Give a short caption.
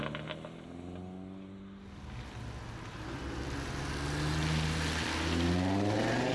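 Audi RS3s accelerating hard one after another, their turbocharged 2.5-litre five-cylinder engines rising in pitch, dropping briefly at each upshift and climbing again.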